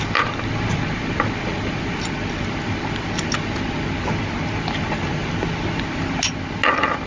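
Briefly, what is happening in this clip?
Banshee alarm padlock being handled: its chrome metal body and plastic battery module clicking and knocking as they are fitted together, about nine sharp separate clicks spread through, with a quiet steady hum underneath.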